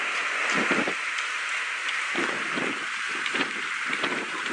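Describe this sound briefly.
Wind buffeting an outdoor camera microphone in short gusts.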